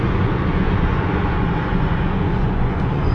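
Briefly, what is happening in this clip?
Steady road and engine noise of a car heard from inside its cabin while driving.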